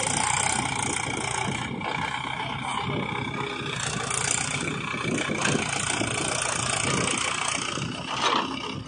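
Diesel engines of a JCB 3DX backhoe loader and a Mahindra tractor running steadily, the backhoe's engine working as it digs and dumps soil into the tractor's trolley.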